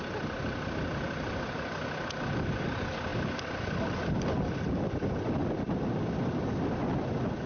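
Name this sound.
vehicle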